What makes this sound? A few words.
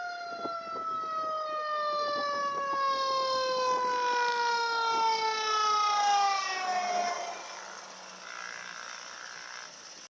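fire truck siren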